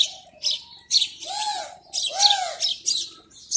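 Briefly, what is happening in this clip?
House sparrows chirping, a steady stream of short, sharp chirps repeated over and over.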